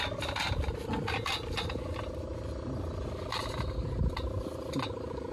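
A steady, even-pitched hum from a flying kite's hummer (sendaren), with irregular sharp metallic clicks from a hand reel of red kite line being worked.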